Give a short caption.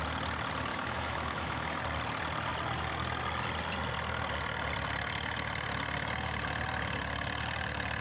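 Vintage tractor engine running steadily at an even, low pitch.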